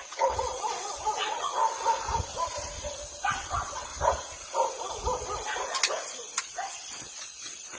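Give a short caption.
Dogs barking and whining again and again.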